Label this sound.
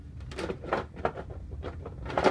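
knocks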